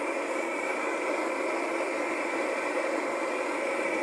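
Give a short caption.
Metal-melting furnace heating a crucible of molten aluminium: a steady, unbroken rushing noise with a hum.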